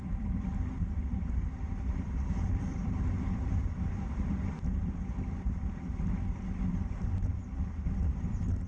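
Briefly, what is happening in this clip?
Steady wind rumble on the microphone with road noise from a moving road bike, running without a break.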